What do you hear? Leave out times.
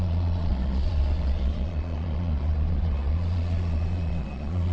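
MBTA commuter rail diesel locomotive running with a loud, steady low engine drone as the train moves slowly over the bridge tracks.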